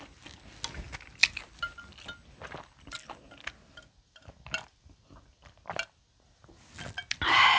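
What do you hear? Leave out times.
Close-up eating sounds of a bone-in tomahawk steak being bitten and chewed: irregular wet mouth clicks and smacks throughout.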